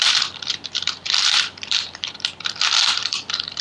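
Shengshou 4x4 puzzle cube being turned quickly by hand: uneven bursts of plastic rasping and clicking as the layers turn, several a second.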